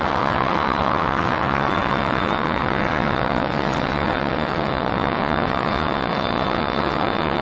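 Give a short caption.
British Airways Airbus A380-800's four Rolls-Royce Trent 900 turbofans on final approach: a steady jet rush with a thin, high fan whine held over it.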